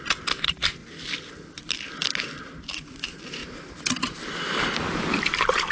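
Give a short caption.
Knife cutting through a freshly caught trout: a run of short, wet crunching cuts through skin and bone.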